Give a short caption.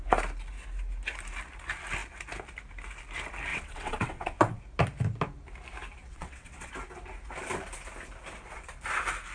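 Crinkling and rustling of a clear plastic blister pack of metal eyelets being handled and opened, with many sharp, irregular clicks of the stiff plastic.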